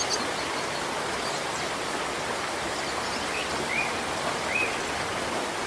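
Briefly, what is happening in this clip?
Steady rain falling on trees and foliage.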